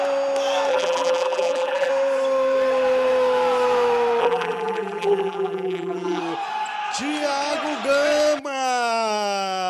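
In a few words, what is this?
commentator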